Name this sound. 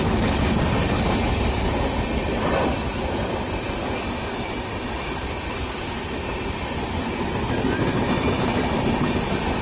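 train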